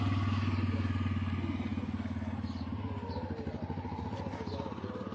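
Auto-rickshaw (tuk-tuk) engine running as it drives past close by and pulls away, its sound fading steadily.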